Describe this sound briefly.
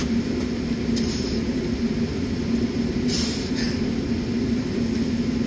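Steady low machine hum.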